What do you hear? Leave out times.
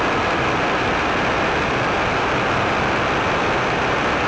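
Paramotor engine and propeller running steadily in flight, very loud and close, with no change in pitch or level.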